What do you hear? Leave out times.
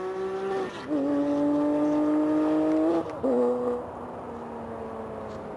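Porsche 997 GT3 RS flat-six through an FVD race exhaust, accelerating hard through the gears: the revs climb and drop at each upshift, fading as the car pulls away.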